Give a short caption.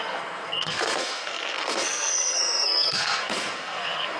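Fireworks display: aerial shells bursting with many sharp bangs, clustered more densely at some moments, over a continuous crackle. Repeated high whistles fall in pitch throughout.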